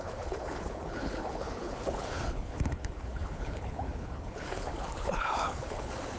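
Wind buffeting and hoodie fabric rubbing against a body-worn camera's microphone, over a steady rush of water below, while an angler strains over a pier railing to bring up a fish.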